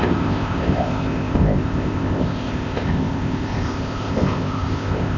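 Meitetsu electric train running along the track, heard from inside behind the cab: a steady rumble of wheels on rail with a faint steady whine.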